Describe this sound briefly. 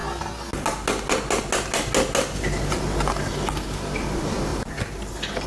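A kitchen utensil clinking against a dish.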